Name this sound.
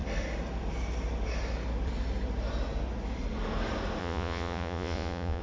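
exercise bike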